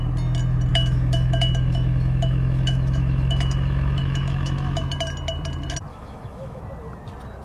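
A metal livestock bell clanking irregularly, as from a grazing animal, over a low steady hum. Both cut off abruptly about five and a half seconds in, leaving faint outdoor ambience.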